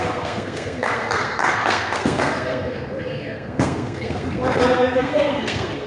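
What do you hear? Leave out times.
Practice swords striking in a sparring bout: a string of sharp knocks and thuds as blades clash and land on padded gear, with voices talking underneath.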